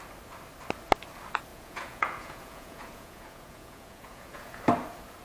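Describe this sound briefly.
Hands pressing pieces of chicken into crushed pork rinds in a plastic bowl: scattered crunching and rustling.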